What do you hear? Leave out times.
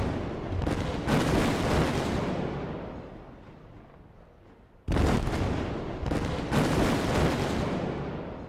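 Aerial fireworks shells bursting.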